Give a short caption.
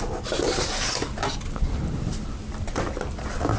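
Hands handling a cardboard box and its paper contents: scattered light taps and clicks of cardboard, with a brief rustle.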